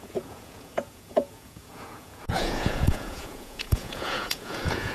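A few faint clicks of a gloved hand feeling around the pump coupler inside the bell housing. About two and a half seconds in, a steady hiss starts suddenly and slowly fades, with a few sharp clicks over it.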